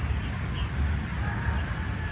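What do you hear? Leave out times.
Evening outdoor ambience with a bird chirping.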